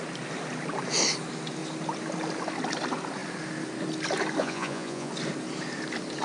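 Paddle strokes in the water from a stand-up paddleboard: the blade dipping and pulling with a splash every couple of seconds, the sharpest about half a second in, over a steady trickle of water.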